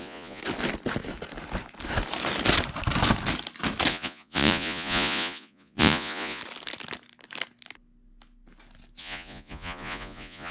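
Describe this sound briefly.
Clear plastic bags of LEGO bricks crinkling and rustling as they are handled, with the pages of a paper instruction booklet being turned. The handling comes in bursts.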